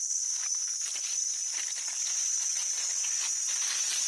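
A steady, high-pitched forest insect chorus, with irregular crackling of dry leaf litter close by.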